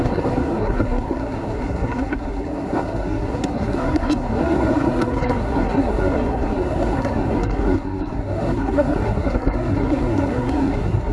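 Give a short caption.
Steady rolling noise of a Max II 6x6 amphibious ATV being flat-towed on a paved road.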